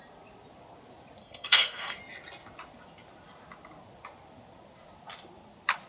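Tableware being handled: a sharp clink about one and a half seconds in with a few light knocks after it, then another clink and a short rattle near the end.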